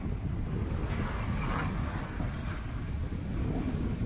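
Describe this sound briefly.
Wind rushing over the microphone of a moving skier.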